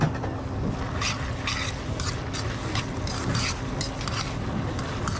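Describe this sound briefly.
Metal tongs clinking and scraping against a stainless steel frying pan as pasta in sauce is tossed.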